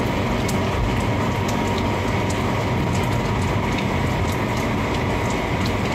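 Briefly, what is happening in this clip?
Steady rain with scattered drops ticking irregularly on a nearby surface, over a faint steady hum.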